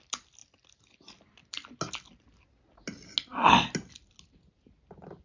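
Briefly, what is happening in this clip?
Close-up mouth sounds of eating spicy noodles: wet chewing and smacking with many small clicks, and a few louder slurps as strands of noodle are drawn into the mouth.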